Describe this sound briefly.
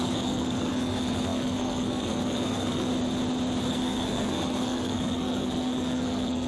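Small airplane's engine droning steadily in cruise flight, with a strong constant hum and wind noise over it.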